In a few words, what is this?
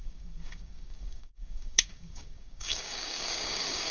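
waffle maker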